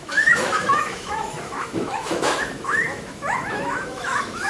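Newborn Dalmatian puppies squeaking and whimpering as they nurse, a string of short, high, wavering cries.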